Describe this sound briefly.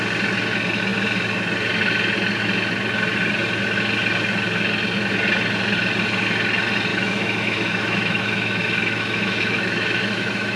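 A steady, unchanging engine hum.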